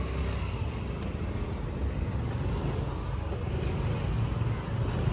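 Steady low rumble of motor traffic on the road, with no clear strokes or rhythm.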